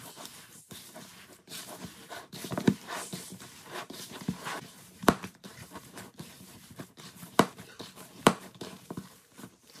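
A hand kneading raw minced beef with corn flour in a bowl: irregular wet squelching and squishing, with about four sharp slaps as the hand presses into the meat.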